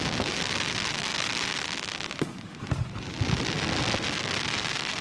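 Aerial fireworks: a dense crackle of many small reports, with a few sharp bangs of shells bursting, the strongest two about two and a half and three seconds in.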